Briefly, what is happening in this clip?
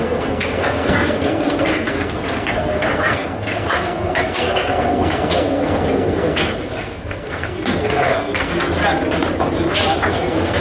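Crowd of footballers in a tunnel: many overlapping voices talking and calling out, with frequent sharp clicks and knocks throughout and a steady low hum underneath.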